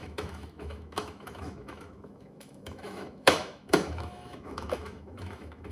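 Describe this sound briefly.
Domestic electric sewing machine stitching through layers of coat fabric.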